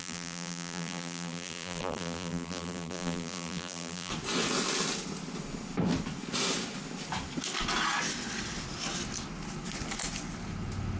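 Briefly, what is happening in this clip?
Kitchen handling sounds: irregular knocks, clinks and clatter of metal cookware and trays being moved.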